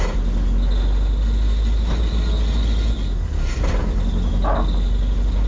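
Turbocharged Zetec-engined Mk1 Ford Fiesta on the move with its newly made full exhaust: a loud, steady low engine drone with a thin steady high whine over it, broken by a few short sharp noises.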